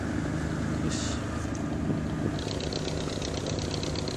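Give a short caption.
An engine idling steadily, a low even hum, with a few faint sharp clicks over it.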